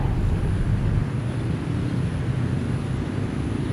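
Steady ambient city traffic noise from a busy multi-lane road, an even wash of passing vehicles with no single car standing out, and a thin high whine held throughout.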